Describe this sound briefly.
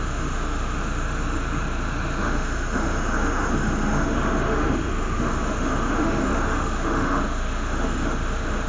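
Lampworking bench torch burning with a steady hiss while a glass rod is melted in its flame.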